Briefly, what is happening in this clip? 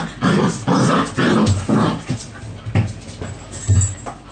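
Gordon setter puppies playing with their dam.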